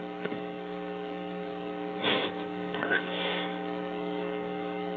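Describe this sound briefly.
Steady electrical mains hum, a stack of even buzzing tones in the recording.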